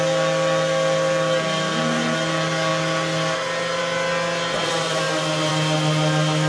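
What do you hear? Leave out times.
DeWalt cordless random orbital sander running steadily against wood, sanding the stain off the raised letters of a carved sign down to bare wood. Its hum shifts slightly in pitch a few times as it works.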